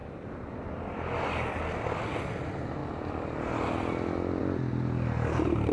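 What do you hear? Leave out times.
A motorcycle passes and rides off up a gravel road.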